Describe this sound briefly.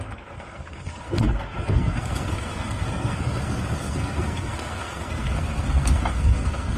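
Heavy rain pouring, with gusty wind rumbling. A rain tarp is flapping in the wind and gives a few sharp snaps.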